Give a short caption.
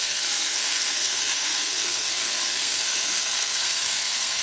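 Plasma cutter torch cutting thin sheet metal at its lowest setting: a loud, steady hiss of air and arc that starts suddenly, with a faint steady whine under it.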